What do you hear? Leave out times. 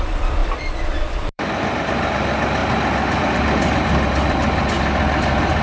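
UD Trucks Quester GWE 370 diesel tractor unit running, heard from inside the cab as a loud, deep rumble while driving.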